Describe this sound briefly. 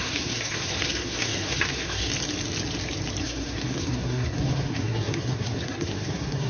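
Beef-mince chapli kababs frying in hot oil in a flat pan.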